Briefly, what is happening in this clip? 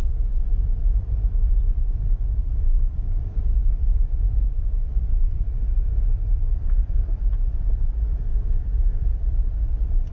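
Road noise of a car driving, heard from inside: a steady low rumble with a faint engine hum and a few small clicks here and there.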